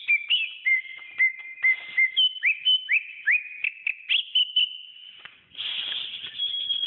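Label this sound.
leafbird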